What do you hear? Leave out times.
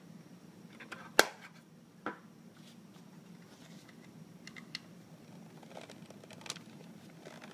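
A plastic alarm keypad case handled and pried apart by hand: scattered plastic clicks and knocks.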